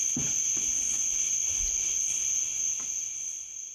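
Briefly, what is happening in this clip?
Crickets chirping in a steady high trill.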